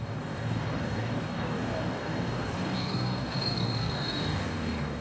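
Road traffic noise: a steady rumble of vehicle engines and passing traffic, with a faint high whine about three seconds in.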